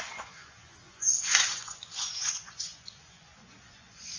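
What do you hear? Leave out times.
Dry leaf litter crackling and rustling as macaques move about.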